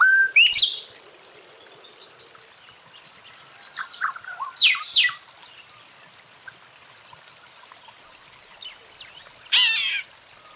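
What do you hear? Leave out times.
Golden-winged cacique singing.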